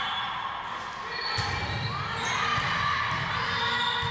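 Indoor volleyball play in a gym: a sharp hit of the ball about one and a half seconds in, amid short high squeaks and players' calls echoing in the hall.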